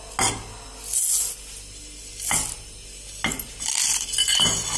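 Whole dry spices being tipped into a stainless-steel grinder jar: a few sharp clinks of the bowls against the metal jar, and twice the hissing rattle of seeds pouring in.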